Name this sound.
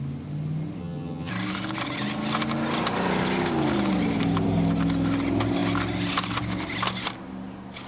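RC car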